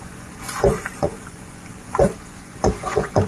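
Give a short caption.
Wooden spatula stirring and tossing penne in a dark nonstick pan: irregular knocks and scrapes against the pan, some in quick clusters, over a faint steady hum.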